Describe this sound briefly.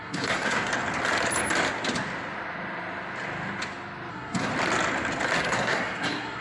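Chain link fence weaving machine running its automatic selvage edge-locking cycle.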